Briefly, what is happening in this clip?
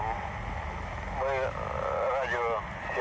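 Voice transmission coming through the speaker of a Yaesu handheld radio receiving the ISS radio contact: several short stretches of thin, narrow-band speech over steady radio hiss.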